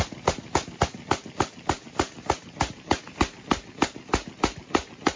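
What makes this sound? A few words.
gunfire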